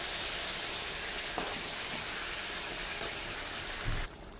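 Eggplant and tomato curry in tamarind gravy sizzling in a pan, with a metal spoon stirring and clicking against the pan a few times. The sizzling drops off suddenly near the end.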